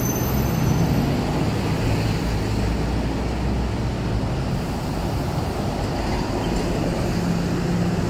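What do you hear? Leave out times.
Street traffic with a heavy vehicle's engine running close by.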